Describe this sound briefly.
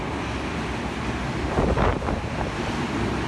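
Electric commuter train moving along a station platform.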